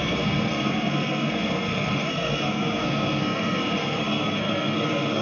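Steady background hiss with a few faint steady hum tones running through it; no distinct events.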